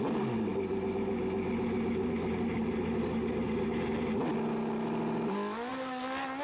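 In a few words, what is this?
motorcycle engine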